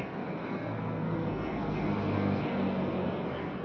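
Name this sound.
ambient noise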